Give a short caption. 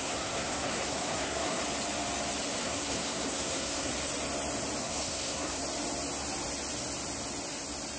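Feed mill machinery running at the mixer station, with the blower-driven dust collection and mixer going at once: a loud, steady rushing hiss with a faint low hum.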